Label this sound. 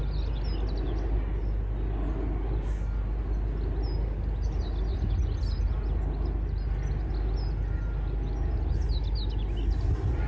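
wind turbine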